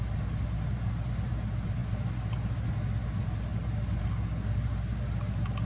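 A steady low mechanical hum, with a few faint clicks near the end.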